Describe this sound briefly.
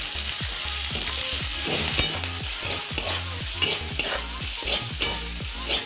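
Chopped onions sizzling in hot oil in a kadai, stirred with a metal spatula that scrapes and knocks against the pan in short strokes throughout.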